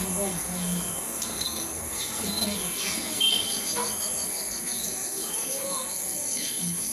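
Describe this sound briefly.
Outdoor ambience: insects hold a steady high-pitched drone, with short bird chirps scattered throughout.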